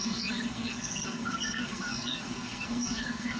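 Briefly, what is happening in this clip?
Young hawks calling at the nest as they scramble over prey: many short, high chirps throughout.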